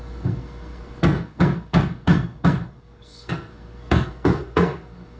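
Two runs of sharp knocks: five evenly spaced at about three a second, then after a pause three more.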